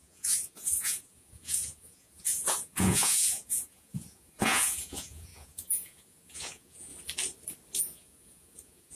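Black plastic nursery pots being handled and potting mix scooped and pressed into a pot by hand: irregular rustling, crunching and scraping, loudest about three and four and a half seconds in.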